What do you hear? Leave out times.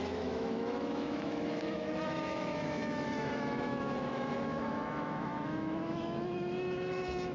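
Several racing sportbike engines at high revs, their pitch rising under acceleration and dropping at gear changes and off the throttle, the notes of different bikes overlapping as they pass.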